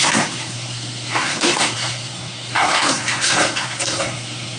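Bare feet stomping and splashing in shallow water in a jetted bathtub: a handful of irregular splashes, the sharpest about one and a half seconds in.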